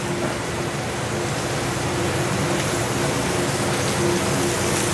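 Veal saltimbocca frying in a hot sauté pan, just turned: a steady sizzle, with a faint steady hum underneath.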